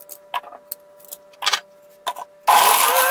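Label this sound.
knife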